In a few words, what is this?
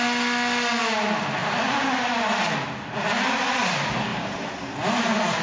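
rally car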